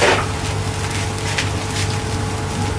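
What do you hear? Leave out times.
Kitchen utensils knocking under a faint steady hiss.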